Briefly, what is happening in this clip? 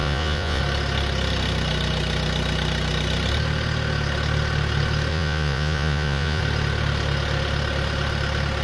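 Small backhoe loader's diesel engine running steadily while the rear backhoe arm is worked.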